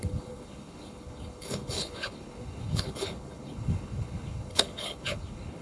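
Kitchen knife cutting bell pepper on a wooden cutting board: a scatter of light taps of the blade on the board, the sharpest about four and a half seconds in.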